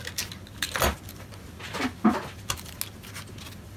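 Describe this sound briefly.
Hard plastic RC-car kit parts and small metal pieces being handled and fitted together by hand: scattered light clicks and taps, with a few sharper clacks.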